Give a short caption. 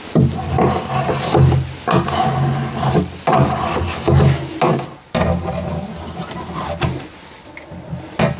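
A corded power tool runs steadily while cutting into a black polyethylene sheet.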